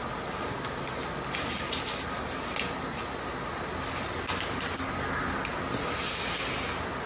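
A sheet of paper being folded and creased by hand into a paper airplane: rustling and rubbing, with several sharp crisp snaps as creases are pressed in.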